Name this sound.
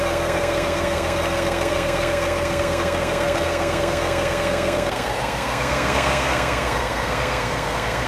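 engine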